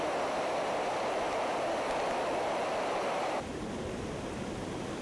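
Rushing floodwater: a loud, steady rush of flowing water. About three and a half seconds in it changes abruptly to a lower, duller rush.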